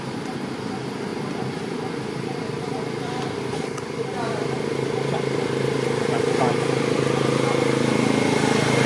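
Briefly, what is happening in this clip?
A steady motor hum that grows gradually louder.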